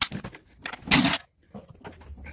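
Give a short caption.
A Craftsman cordless impact driver working in short bursts, backing out the starter recoil's 3/8 bolts, among sharp metallic clicks and rattles.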